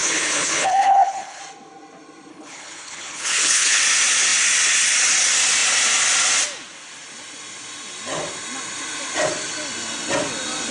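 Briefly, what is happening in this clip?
GWR 1600-class pannier tank locomotive starting a train: steam hissing from the open cylinder drain cocks.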